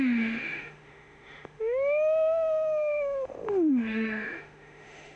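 A boy crying: a short cry falling in pitch at the start, then a long drawn-out wail about two seconds in that rises a little and falls, and a falling moan near four seconds, with sobbing breaths between.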